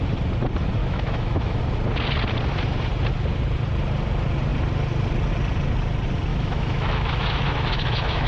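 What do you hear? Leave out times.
Royal Enfield Hunter 350's single-cylinder engine running steadily while riding, under heavy wind noise on the microphone, with a few brief louder rushes of air.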